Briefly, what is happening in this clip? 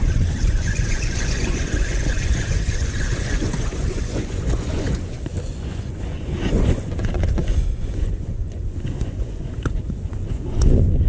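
Wind buffeting the microphone in a loud, uneven low rumble.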